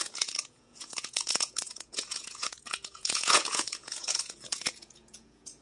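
Foil wrapper of a Pokémon TCG Brilliant Stars booster pack crinkling as it is handled and torn open, loudest about three seconds in, then dying down to a soft rustle of the cards near the end.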